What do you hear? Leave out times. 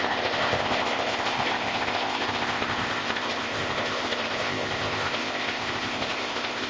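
Kubota rice combine harvester running at work, a loud, steady mechanical din of engine and fast clattering machinery.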